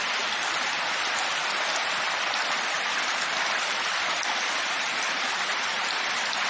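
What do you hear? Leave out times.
Steady rainfall: an even, unbroken hiss of rain, with a few slightly louder ticks here and there.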